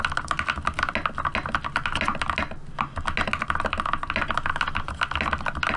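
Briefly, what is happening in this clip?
Fast, continuous typing on a modded TM680 mechanical keyboard with hand-lubed, filmed Gateron Pro Milky Red linear switches and PBT XDA-profile keycaps.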